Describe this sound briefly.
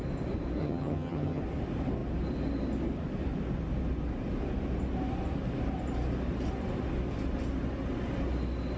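Cabin sound of a JR Shikoku KiHa 40 diesel railcar: its diesel engine running with the rumble of the carriage on the rails.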